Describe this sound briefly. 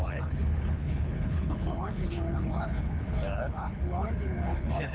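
A train running, heard from inside the passenger cabin: a steady low rumble, with indistinct voices over it.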